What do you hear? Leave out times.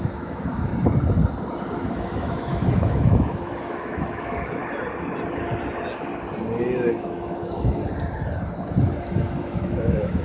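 A boat engine running with a steady hum while wind buffets the microphone in gusts as the boat moves.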